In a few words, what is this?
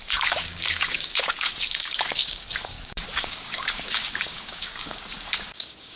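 footsteps in water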